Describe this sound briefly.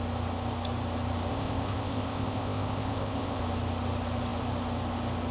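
A loud, steady low mechanical hum with a constant pitch, like a motor or appliance running; it does not change at all.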